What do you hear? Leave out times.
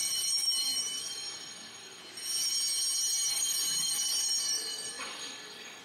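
Altar bells rung at the elevation of the chalice during the consecration. There are three rings of bright, high, shimmering tones: the first is already sounding.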